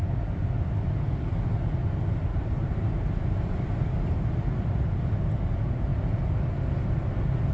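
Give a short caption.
Steady low rumble of road and wind noise inside a 2023 Toyota Camry XSE's cabin at highway speed, around 90 mph, on a windy day.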